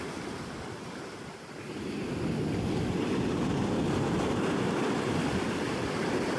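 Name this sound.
ocean surf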